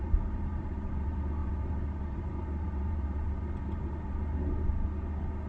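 Steady low hum and rumble of background noise, with no speech.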